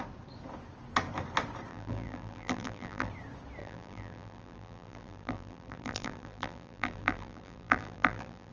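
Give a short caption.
Wooden stick tapping and scraping against the canoe's wooden gunwale and deck plate as thick silica-filled epoxy is packed into the joint.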